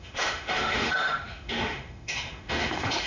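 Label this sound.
paper bag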